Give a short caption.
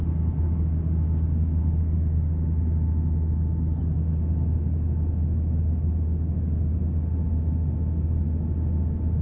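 Bombardier Dash 8 Q300 turboprop engines and propellers heard from inside the cabin on approach: a loud, steady drone with a deep hum and a faint higher whine.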